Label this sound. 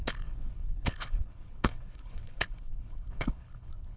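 ice chisel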